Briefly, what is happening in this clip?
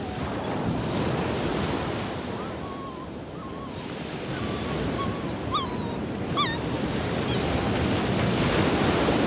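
Ocean surf breaking on a sand beach.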